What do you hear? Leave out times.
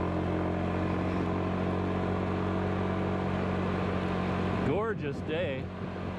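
Motor scooter engine running on the move, with wind and road noise.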